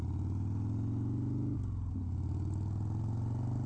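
1991 Harley-Davidson Dyna Glide Sturgis's 1340 cc Evolution V-twin running under way on the road through loud pipes. Its note drops briefly about two seconds in, then runs steadily again.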